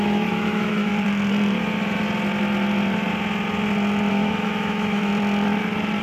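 A motor running steadily with a constant, unchanging hum.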